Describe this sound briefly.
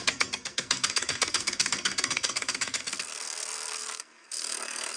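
Wood lathe turning a live-edge maple bowl, with a tool working the spinning wood.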